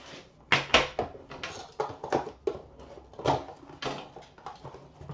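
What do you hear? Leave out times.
Hockey card box and its plastic wrap being handled and opened.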